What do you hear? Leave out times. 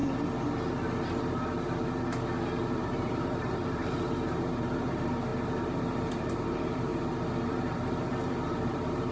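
Steady mechanical hum made of several even tones, holding the same level throughout, with a few faint clicks here and there.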